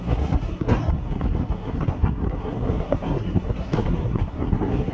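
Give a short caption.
A passenger train running, heard from a coach window: a steady loud rumble with the clatter of steel wheels over the rail joints.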